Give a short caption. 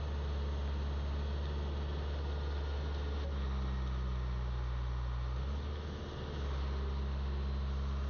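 1988 Cat D4C crawler bulldozer's diesel engine running hard as the dozer drives forward to a tree and sets its blade against the trunk.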